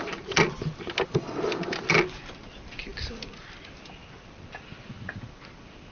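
Mechanical clicks and knocks from a 1982 Honda CT70 mini trail bike being handled around its engine. The two sharpest knocks come under half a second in and a little over one and a half seconds in, with lighter ticks after.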